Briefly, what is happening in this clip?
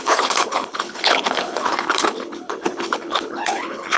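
Hard plastic toy dump truck parts knocking and clicking as the dump body is fitted onto the chassis and tipped up by hand.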